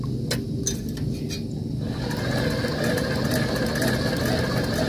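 An engine running steadily with a low hum; about two seconds in, a higher hiss and whine join it. A few light clicks and taps sound in the first two seconds.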